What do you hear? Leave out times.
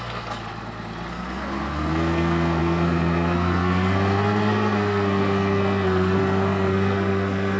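Deutz-Fahr M620 tractor's diesel engine running while the tractor works with a reversible plough, its note steady.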